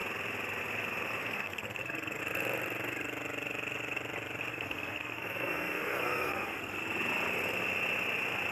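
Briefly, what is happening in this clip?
Quad bike (ATV) engines running, revving up and down several times.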